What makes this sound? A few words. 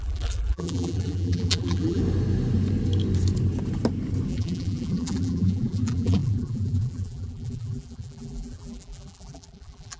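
handling clinks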